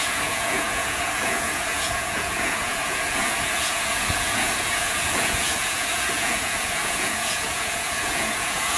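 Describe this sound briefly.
Steady hiss of steam from LNER A4 Pacific locomotive 60009, heard close beside its boiler as it moves slowly along the line.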